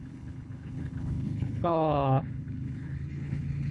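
Small farm tractor engine running steadily as the tractors work the field planting corn, growing a little louder about a second in.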